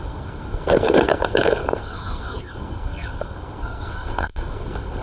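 A short crinkling rustle about half a second in, from the plastic pouch and the crumbs as vegan parmesan is sprinkled by hand. It is followed by birds calling faintly with short sliding notes.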